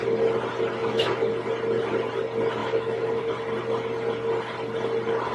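A steady hum over soft room hiss, with one brief faint high squeak about a second in.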